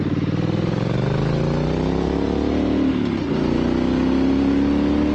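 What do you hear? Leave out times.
Triumph Street Scrambler's 900 cc parallel-twin engine through a Vance & Hines exhaust, heard from the rider's seat. The revs drop off to a low pull.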